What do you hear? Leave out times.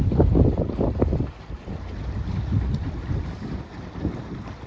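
Wind buffeting the microphone aboard a moving tour boat, over a steady low rumble.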